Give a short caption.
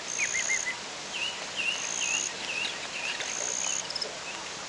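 Several wild birds calling in the bush.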